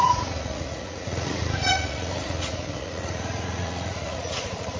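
A vehicle engine runs steadily, with a short high beep right at the start and a brief horn toot about two seconds in.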